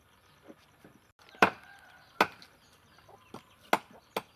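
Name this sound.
knife chopping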